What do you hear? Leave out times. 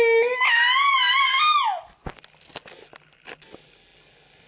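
Baby crying.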